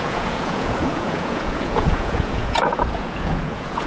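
Steady wind on the microphone and sea washing against shoreline rocks, with one short sharp sound a little under three seconds in.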